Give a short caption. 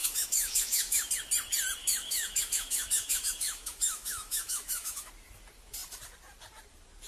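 Squirrel calls.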